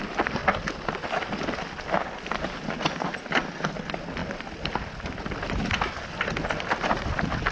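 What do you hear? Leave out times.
Mountain bike riding over a rough trail, picked up by an action camera: a constant rumbling hiss of tyre and wind noise, with many sharp clatters and knocks from stones and the bike's rattling parts.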